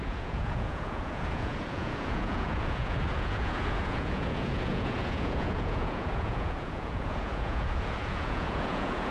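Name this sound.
ocean waves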